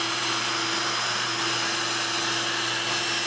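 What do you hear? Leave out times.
Bosch plunge router running at speed.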